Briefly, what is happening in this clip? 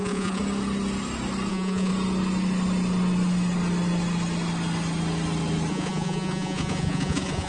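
Mercedes-Benz C32 AMG's supercharged 3.2-litre V6, ECU- and transmission-tuned, running loud on a chassis dynamometer during a full-throttle pull.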